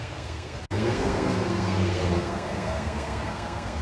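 BMW M3 E36 race car's engine idling with a steady note. The sound cuts out for an instant about a second in, then comes back slightly louder.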